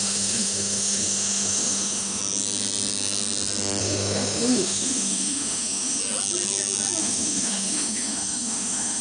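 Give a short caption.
Electric tattoo machine buzzing steadily while it works ink into the skin of a neck, with faint voices in the room.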